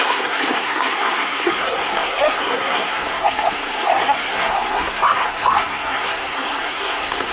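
Short, clear chirping calls, many of them in quick pairs and clustered in the middle, over a steady outdoor hiss.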